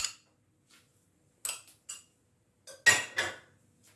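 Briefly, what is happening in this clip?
Metal spoon tapping and scraping against a glass bowl as yogurt is scooped out into a pot.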